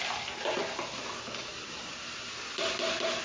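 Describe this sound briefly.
Carbonated lemon-lime soda fizzing and splashing as it is poured from one plastic cup into another.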